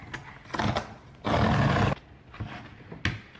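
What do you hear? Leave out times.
Cardboard shipping box being torn open by hand.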